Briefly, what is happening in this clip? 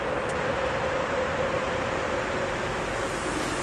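Steady city street traffic noise.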